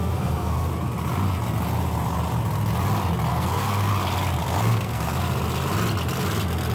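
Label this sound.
monster truck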